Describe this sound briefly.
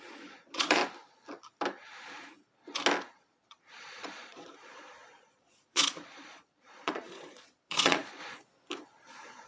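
Small plastic Happy Meal toy car (Sonic in a red car) pushed and rolled by hand across a wooden dresser top.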